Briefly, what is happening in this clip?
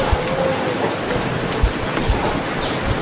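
Steady outdoor background hiss with a few faint high chirps.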